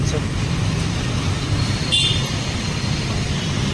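Street traffic: steady engine and road noise, with a short high-pitched beep about two seconds in.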